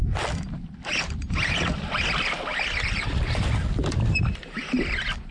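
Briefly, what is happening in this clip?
Fishing reel being cranked in irregular bursts while a hooked trout is fought on a bent rod, with a low rumble underneath.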